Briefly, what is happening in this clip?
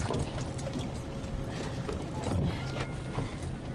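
A few knocks and thumps of handling on a boat's deck.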